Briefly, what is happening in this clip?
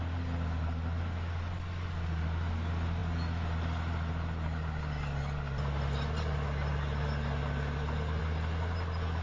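Komatsu D51PX bulldozer's diesel engine running steadily under work, its pitch dipping and recovering several times as the load changes, with a couple of brief clanks.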